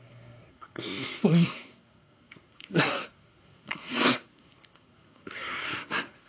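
A man crying: four bouts of ragged breaths and sniffs a second or so apart, the first ending in a short voiced sob.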